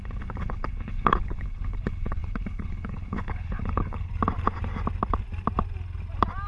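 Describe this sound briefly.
Polaris RZR side-by-side engine pulling through the river and up the bank.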